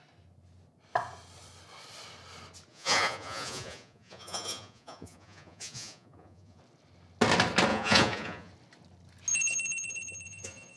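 Cookware being handled on a stovetop: a skillet lid lifted off and utensils knocking against the pan, in a series of separate clatters with the loudest about eight seconds in. Near the end comes a high ringing tone that fades out over a second or so.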